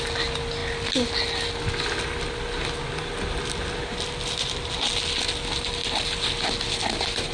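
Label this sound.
bubble wrap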